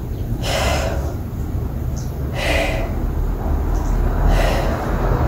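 A woman's breaths through the mouth, three short puffs about two seconds apart, taken in time with repeated side-lying leg lifts, over a low steady rumble.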